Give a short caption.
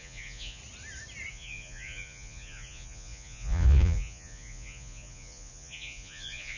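Woodland birds chirping and singing throughout over a steady high hiss.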